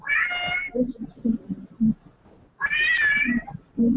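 Domestic cat meowing twice: two drawn-out calls about two and a half seconds apart, with a few dull low thumps between them.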